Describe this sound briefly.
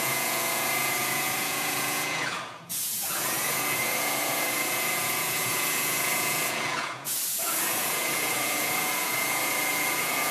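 Airless paint sprayer in use on a ceiling.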